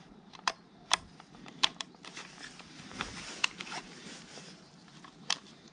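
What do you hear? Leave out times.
Handling noise from a CYMA CM.041SD6 airsoft MP5 SD6 replica as it is turned over in the hands.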